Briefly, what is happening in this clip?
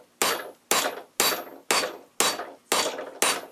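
Hand hammer striking hot steel on an anvil.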